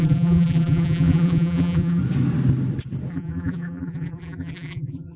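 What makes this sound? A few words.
car engine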